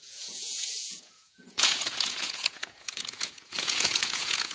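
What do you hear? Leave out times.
Paper fast-food bag and burger wrappers crinkling and tearing in repeated bursts as the meal is unpacked.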